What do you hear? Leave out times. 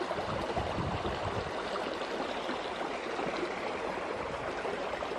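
Fast-flowing, muddy stream rushing steadily through a stone culvert, churning into whitewater over the rocks.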